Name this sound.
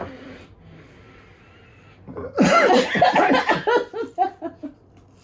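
laughter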